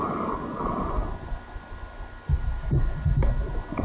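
Breath blown into a smouldering tinder nest on a charred ember to coax it into flame: a soft, breathy blow in the first second or so, then a few low thumps near the end.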